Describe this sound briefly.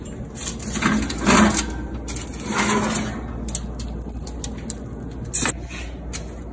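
Foil-lined metal baking tray sliding and clattering on the wire racks of an oven, in several bursts of scraping and rattling, with a few sharp clacks later on.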